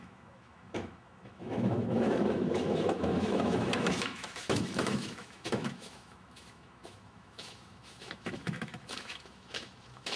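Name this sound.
skateboard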